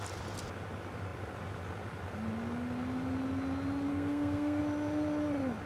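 A car engine running over a low steady rumble. From about halfway in its note rises slowly, then it stops abruptly at the end.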